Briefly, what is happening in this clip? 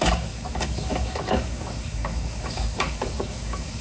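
Handling noise of cables being taken from a plastic bag and plugged into a computer monitor's rear ports: scattered clicks, taps and rustles.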